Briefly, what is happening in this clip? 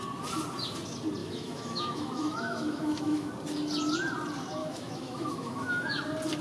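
Wild birds chirping and calling over and over, short bright chirps and trills from several birds over a steady outdoor background.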